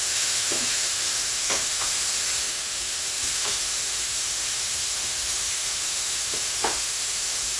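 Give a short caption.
Chops sizzling steadily in a hot stainless steel frying pan, with a few light clicks of metal tongs against the pan as they are turned and lifted out.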